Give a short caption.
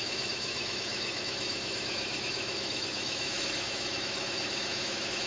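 CNC lathe turning a metal part: a steady mechanical whine and hiss of the running spindle and cutting tool.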